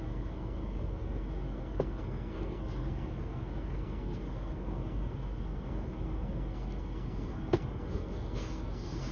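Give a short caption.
Steady low hum of a car cabin, with a few sharp clicks and taps from handling the sneakers.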